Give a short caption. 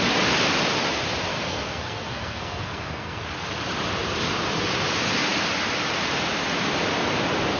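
Small waves washing onto a pebble beach.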